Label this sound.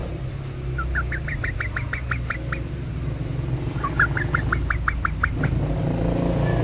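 chicken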